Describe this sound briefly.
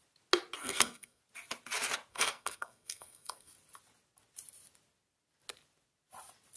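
Hands fitting a small plastic bottle water filter onto a plastic bottle's neck: irregular plastic scraping and rubbing with a few sharp clicks.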